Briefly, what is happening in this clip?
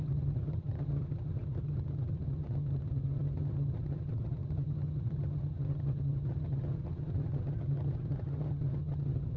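Steady, loud low rumble of wind buffeting the nest camera's microphone.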